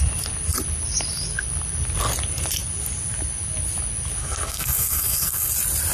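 Monkey eating a ripe mango: a few faint, wet bites and chewing clicks. A soft hiss comes up near the end.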